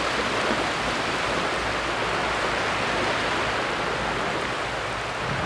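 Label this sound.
ocean waves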